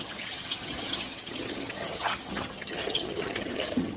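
Water sprinkling from a metal watering can's rose onto wet potting soil and shade cloth: a faint, even spray hiss with scattered drips, a little louder near the end.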